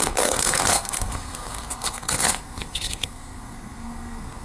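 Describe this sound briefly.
A bento box being unwrapped: its clear plastic film wrap crinkling and tearing in several bouts as it is pulled off.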